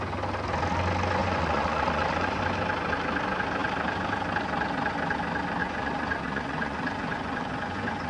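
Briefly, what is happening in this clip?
Diesel engine of a rear-engined double-decker bus running steadily as the bus pulls away across a grass field, with a low, even drone.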